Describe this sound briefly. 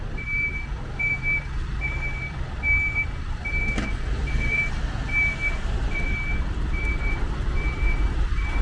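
A truck's reversing alarm beeping steadily in one high tone at an even rate, over the low rumble of its engine.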